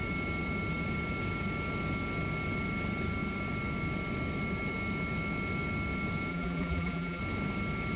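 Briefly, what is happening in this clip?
Helicopter cabin noise in flight: the steady, loud rumble of the rotor and turbine engines, with a constant high-pitched whine of two tones running over it.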